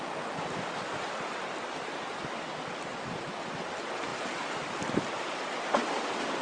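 Surf washing over a rocky shore, a steady rush of water. Two short taps sound about four and a half and five and a half seconds in.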